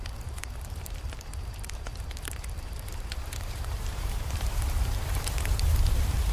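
Campfire burning: scattered wood crackles and pops over a steady low rumble, which swells louder a little past halfway and then eases back near the end.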